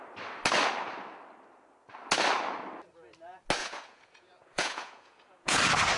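Four shotgun shots at clay targets, each with a trailing echo; the last two come about a second apart.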